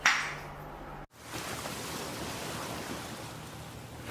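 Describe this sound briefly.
Whirlpool bathtub with its jets running: churning water over a steady motor hum.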